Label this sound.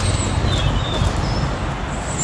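bird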